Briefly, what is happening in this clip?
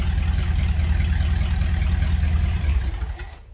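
1977 Dodge B200 van's 318 V8 idling, running like a sewing machine.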